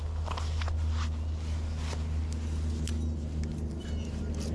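Steady low rumble with a constant hum, with a few light ticks and clicks over it.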